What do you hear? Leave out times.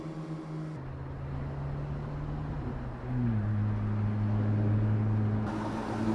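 Naturally aspirated 4.0-litre flat-six of a 2019 Porsche 911 Speedster running on the road, its engine note shifting in pitch from shot to shot.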